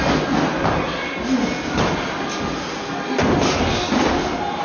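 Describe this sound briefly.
Boxing sparring in a gym ring: irregular thuds of gloved punches and footsteps on the ring floor over steady room noise, with indistinct voices.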